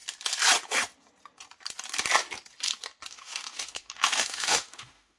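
A Panini Super Mario trading card pack being torn open by hand, its wrapper ripping and crinkling in irregular bursts. The loudest rips come about half a second in and again a little before the end.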